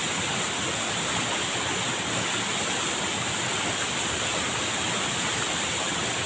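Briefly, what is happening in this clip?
Batu Santek waterfall pouring into its rocky plunge pool: a steady, even rush of falling water.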